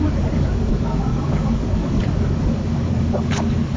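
A steady low rumble, with a couple of short clicks from a person chewing food about three and a half seconds in.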